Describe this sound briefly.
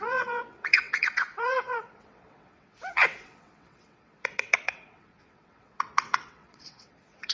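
Indian ringneck parakeet vocalising.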